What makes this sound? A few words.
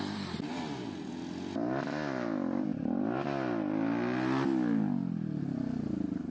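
motorcycle engine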